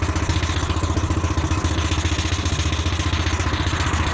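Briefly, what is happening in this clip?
Miniature steam traction engine under way on the road, a steady mechanical clatter over a low running drone.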